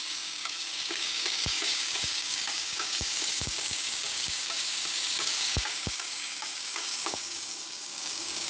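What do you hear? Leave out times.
Ginger-garlic paste sizzling in hot oil in a stainless steel kadai as it is sautéed, a steady hiss, with a spoon scraping and knocking against the pan in irregular clicks as it is stirred.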